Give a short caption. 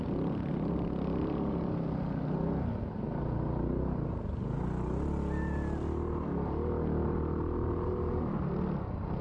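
Small minibike engine running hard, its pitch rising and falling again and again as the throttle is opened and eased off.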